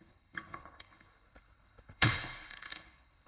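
Light metallic clicks of a hand Torx driver working a small bolt on an aluminium cylinder head. About two seconds in, a sharp clunk as a hand tool is put down on a wooden bench, followed by a brief rattle of small ticks.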